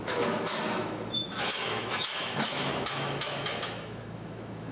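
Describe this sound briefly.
Steel dump box being tipped up on its pivot on a welded trailer frame.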